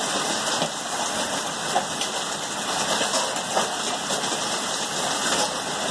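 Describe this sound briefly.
Heavy rain mixed with small hail pouring onto grass, a concrete path and a flooded street: a steady, even hiss of countless drops, thick with fine ticks.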